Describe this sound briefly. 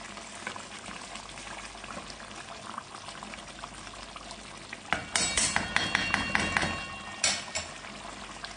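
Chicken karahi bubbling and sizzling in a steel karahi while a spatula stirs it, with scattered scrapes and knocks against the pan.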